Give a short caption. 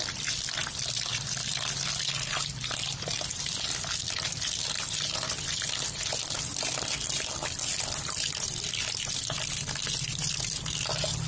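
A stream of water pouring and splashing onto kalai (black gram) dal in a cloth-lined basket, with a hand rubbing and swishing the dal through the water as it is washed. A low steady hum runs underneath.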